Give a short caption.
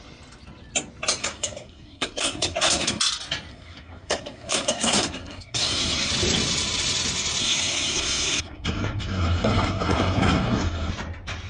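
Steel safety chains rattling and clinking.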